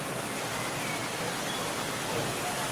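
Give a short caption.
Steady outdoor ambient noise: an even hiss with no distinct events in it.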